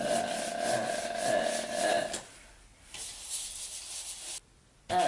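Paintbrush scrubbing and dabbing acrylic paint onto paper on a wooden board, in quick repeated strokes. The scrubbing drops away about halfway through, comes back fainter, breaks off almost to silence briefly, then resumes strongly near the end.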